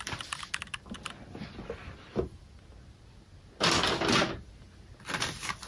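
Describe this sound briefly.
Hands handling a cardboard laptop box: light taps, clicks and rustles.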